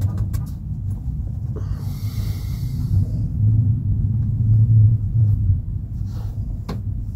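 Domestic tabby cat purring while being stroked, a low rumble that swells and fades. There are a few faint clicks near the start and a soft hiss from about two seconds in.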